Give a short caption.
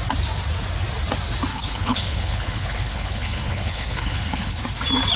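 Steady high-pitched insect chorus, with a few short falling chirps now and then over a low rumble.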